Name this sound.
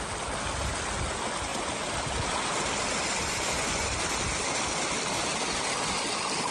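stream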